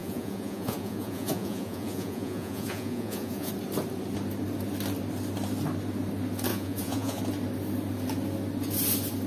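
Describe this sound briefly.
Steady low hum of kitchen machinery.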